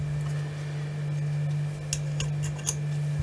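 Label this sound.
clock parts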